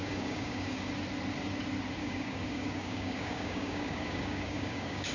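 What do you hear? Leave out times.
Steady mechanical hum, like a fan or air conditioner, with a constant low drone.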